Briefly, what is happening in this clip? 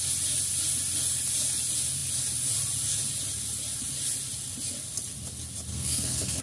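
Pieces of Bombay duck (lote fish) sizzling as they fry in a metal kadai of mustard oil and spice masala, stirred with occasional light scrapes and taps.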